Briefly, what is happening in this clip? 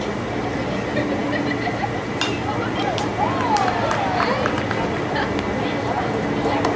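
Ballpark background of indistinct voices from spectators and players.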